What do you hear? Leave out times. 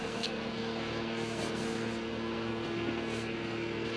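An engine idling steadily off-camera, a constant hum of several steady tones, with a few faint footsteps on loose dirt.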